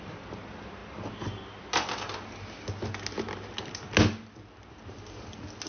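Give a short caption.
Cardboard delivery box being opened: a knife slitting the packing tape, tape tearing and the cardboard flaps crinkling and knocking.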